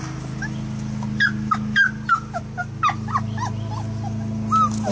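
Four-week-old flat-coated retriever puppies whimpering and yipping: a string of short high squeaks starting about a second in, over a steady low hum.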